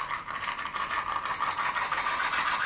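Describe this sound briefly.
Toy pop-pop boat's little steam engine running.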